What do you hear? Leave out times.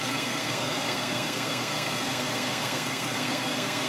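Metal lathe running steadily, spindle turning while the carbide insert takes an automatic roughing pass along a shaft in outside turning.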